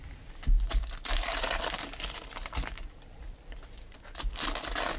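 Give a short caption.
Foil trading-card pack wrappers being torn open and crinkled, in repeated short bursts of rustling, with cards being handled in between.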